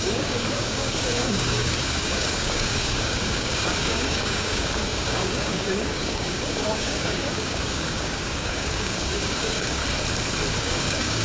Pl. Louis Pradel, Lyon, France - Jet d'eau
Sur les escaliers de la place Pradel démarrage du jet d'eau de la fontaine sculpture. Les passants.